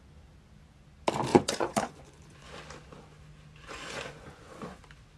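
A quick cluster of clicks and rattles about a second in, then a soft brushing rustle as a comb is run through the wig's hair.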